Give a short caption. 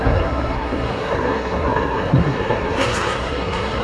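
Construction site ambience: a steady rumble of machinery with a faint held tone.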